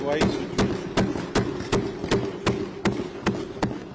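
Assembly members thumping their desks in unison, a steady beat of about two and a half thumps a second, with voices underneath: the customary show of approval for a budget announcement.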